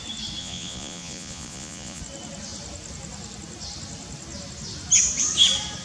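Shrill squeals of a baby long-tailed macaque: several quick calls that sweep up and down, starting about five seconds in, over a faint steady insect buzz.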